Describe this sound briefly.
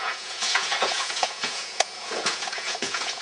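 Irregular knocks, rustles and steps of a person getting up and moving about a room with a hand-held camera.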